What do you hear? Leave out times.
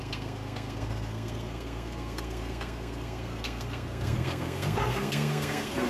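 Engine of a homemade front loader running steadily.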